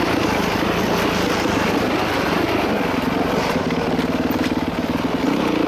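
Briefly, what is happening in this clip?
Dirt bike engine running under load on a trail ride.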